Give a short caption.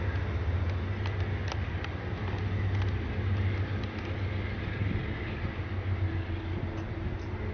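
An Amtrak passenger train's stainless-steel coaches rolling close past, with a broad rush of wheel and air noise over a steady low rumble.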